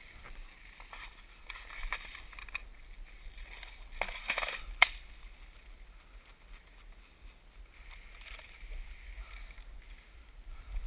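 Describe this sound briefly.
Rustling and crunching of a person moving through forest undergrowth and leaf litter, over a low rumble of handling or wind on the camera's microphone.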